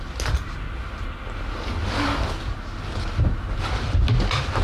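Snowmobile engine idling as it warms up, a low rumble, with several sharp knocks and bangs over it, the loudest near the end.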